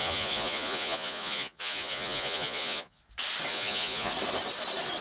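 Steel being cut on a backhoe's bearing housing: a steady, loud, harsh hissing noise that stops abruptly twice for a moment, about one and a half and two and a half seconds in.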